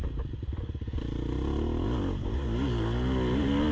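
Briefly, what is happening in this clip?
Motocross bike engine being ridden hard, the pitch rising and falling as it revs on and off the throttle, with clattering and a steady low rumble.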